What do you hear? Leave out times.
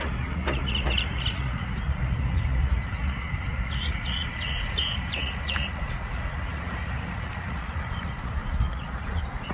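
Small birds chirping in short runs several times, over a low rumble of wind on the microphone.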